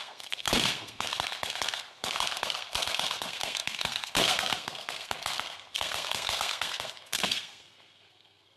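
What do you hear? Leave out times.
Batteria alla napoletana: chains of firecrackers strung along fuse lines going off in rapid volleys of sharp cracks that swell in waves.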